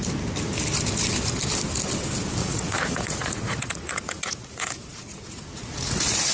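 A muskrat chewing leaves close up, a quick run of sharp crunching clicks about two and a half to four and a half seconds in, over a steady low rumble. A louder burst of rustling follows near the end.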